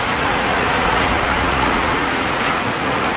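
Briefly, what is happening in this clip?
Steady downpour of rain falling on a wet street: an even, unbroken hiss.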